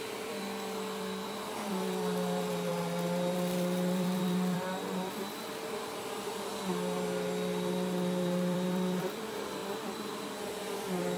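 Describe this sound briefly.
Bissell compact upright vacuum cleaner running on a thick shag rug.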